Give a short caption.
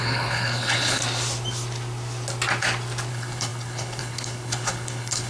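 Small screwdriver and loose screws clicking and tapping on a laptop's plastic bottom case as its screws are taken out: scattered light clicks at irregular intervals, over a steady low hum.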